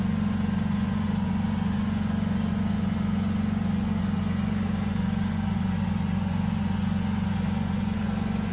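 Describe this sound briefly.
Air spray gun hissing as paint is sprayed: a few short pulls of the trigger.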